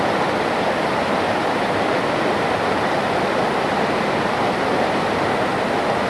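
River rapids rushing steadily over and between rocks, a constant even roar of white water.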